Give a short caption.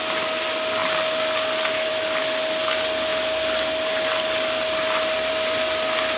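Eureka Forbes Quick Clean DX 1200-watt canister vacuum cleaner switching on.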